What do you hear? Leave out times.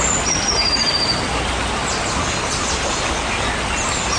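Birds calling over a steady hiss of rain.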